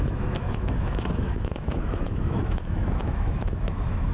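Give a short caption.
Steady low rumble of a vintage bus in motion, heard from inside.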